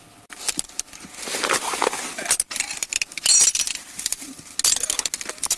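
Metal carabiners and quickdraws on a climbing rack clinking and jangling as they are handled, with rustling, starting about half a second in.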